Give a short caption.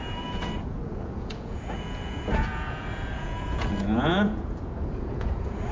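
Electric stair-climbing dolly (ZW7170G) with a washing machine strapped on: its motor whines in runs, with several sharp knocks from the climbing mechanism as it works against the first step.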